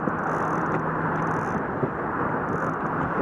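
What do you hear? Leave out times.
Wind buffeting an action camera's microphone over open water, a steady rush with a faint low hum underneath.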